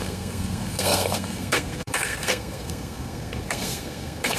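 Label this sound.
hoe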